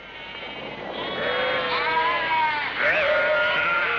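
A flock of sheep bleating, many calls overlapping; it starts faint and grows louder from about a second in.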